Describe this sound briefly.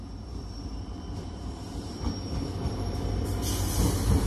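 Indian Railways express train passing at speed.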